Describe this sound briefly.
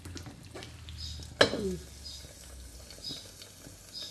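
Eggs frying and sizzling in a pan on a gas stove, with a few sharp metallic knocks and clatters from the pan, its metal lid and a spatula.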